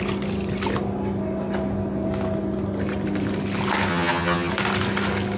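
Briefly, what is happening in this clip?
Wet, gritty white cement crumbling in a basin of water as gloved hands squeeze and drop handfuls: splashing and trickling with many short, sharp crunches and splashes. A steady low hum runs underneath.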